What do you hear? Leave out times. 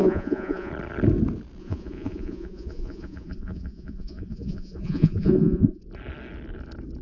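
Underwater sound heard through a diving camera's housing: a steady low rumble with about five loud, muffled gurgling surges of water and handling noise.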